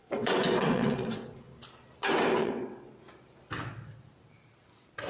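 Metal distribution board enclosure knocked and rattled by hands working inside it: two loud clattering knocks with a short ring, then two softer knocks.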